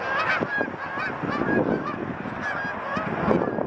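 A flock of Canada geese honking in flight after being flushed, many short calls overlapping throughout.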